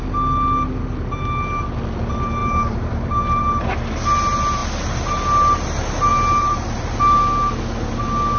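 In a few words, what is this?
backup alarm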